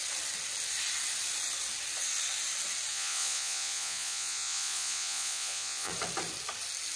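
Beef stew in tomato sauce sizzling steadily in a nonstick frying pan while a wooden spatula stirs it through the sauce. A brief clatter of knocks comes about six seconds in.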